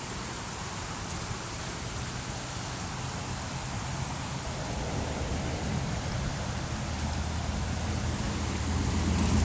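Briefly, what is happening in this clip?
Water rushing through a narrow granite-walled channel, a steady hiss.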